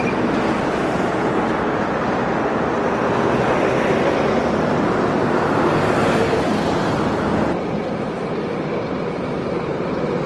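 Diesel locomotive engine running steadily with the rumble of a freight train of tank wagons. About seven and a half seconds in, the sound drops a little and becomes the steady hum of a KD55 diesel-hydraulic locomotive running while standing close by.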